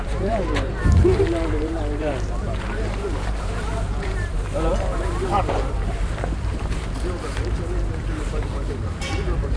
parking lot next to the temple, Hamm, Germany - Strolling the festival bazar
Strolling among the stalls of the bazar. Still a lot of setting up going on in and around the stalls. Sounds of the bazar are mixing with the sounds of ongoing prayers and offerings from inside the temple. Day before the main temple fest.
Nordrhein-Westfalen, Deutschland, 25 June 2022, 18:15